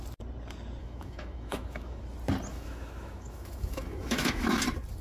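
Two single knocks, then glass bottles and a metal gas canister clattering together as a hand rummages in a plastic bucket about four and a half seconds in.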